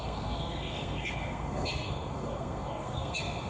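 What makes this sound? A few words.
robin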